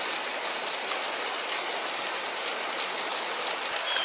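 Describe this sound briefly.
Steady rushing hiss of a creek and a partly frozen waterfall.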